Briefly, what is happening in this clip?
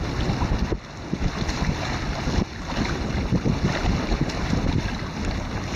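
Wind buffeting the microphone in irregular gusts, over water rushing and splashing along the hulls of a Hobie Mirage Tandem Island sailing trimaran under way.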